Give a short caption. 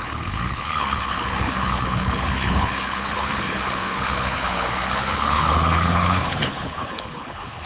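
Kubota tractor's diesel engine working hard as its front blade pushes soil and brush. The engine note rises and falls with the load, with a few abrupt breaks.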